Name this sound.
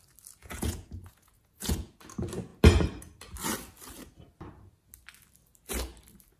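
slime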